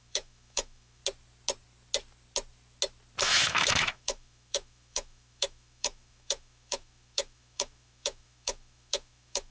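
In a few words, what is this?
clock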